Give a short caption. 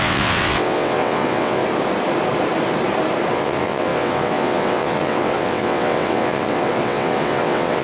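Whitewater rushing through river rapids below a mill weir, a steady roar of water.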